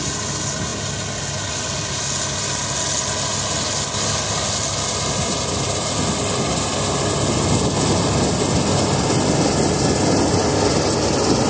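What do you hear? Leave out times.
Fendt 9T combine harvester at work cutting wheat.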